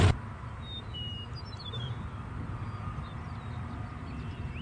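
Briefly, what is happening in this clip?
Continental O-200 four-cylinder engine of a light aircraft running steadily at low taxi power close by, with a strong low pulsing beat from the propeller.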